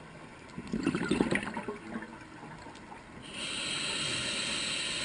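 A scuba diver's regulator breathing underwater: a burst of bubbling exhaust about half a second in, then a steady hiss from about halfway that stops near the end, typical of an inhale through the regulator.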